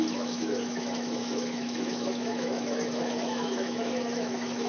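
Saltwater aquarium's water circulation running: a steady trickle and splash of moving water with a constant low hum from the pump.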